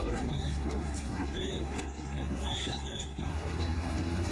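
Heavy diesel engine of earthmoving machinery running steadily under load, with a few sharp knocks; its note dips and shifts about three and a half seconds in.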